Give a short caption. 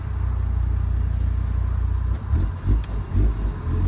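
Low, continuous vehicle-like rumble from a radio-controlled Bruder Land Rover Defender pickup conversion driving while it tows a two-axle trailer.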